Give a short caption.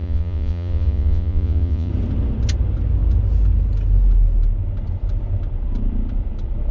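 Car cabin noise while driving: a steady low engine and road rumble.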